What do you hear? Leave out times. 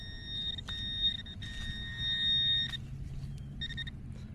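Handheld metal-detector pinpointer sounding its steady high alert tone in on-off stretches, about four in all, as it is pushed into the hole over a metal target.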